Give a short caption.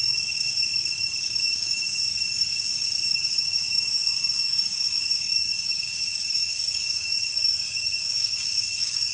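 Steady, unbroken high-pitched insect drone over a low rumble.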